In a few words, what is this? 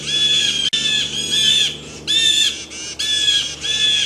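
animal call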